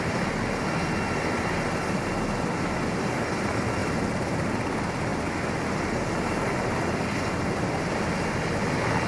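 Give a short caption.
Army Black Hawk helicopter.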